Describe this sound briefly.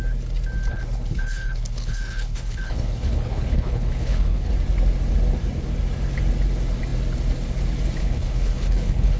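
SUV driving slowly over a rough gravel track, a steady low rumble of engine and tyres heard from inside the vehicle.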